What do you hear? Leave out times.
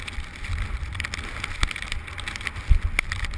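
Skis sliding and scraping over packed snow on a steady downhill run: a continuous hiss dotted with fine crackles, over a low wind rumble, heard through an action camera's waterproof housing.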